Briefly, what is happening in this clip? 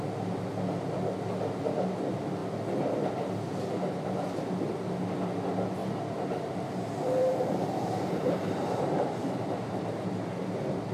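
Kintetsu 3200 series electric train with a Mitsubishi GTO-VVVF drive running between stations: several steady humming tones from the traction drive over wheel-and-rail running noise.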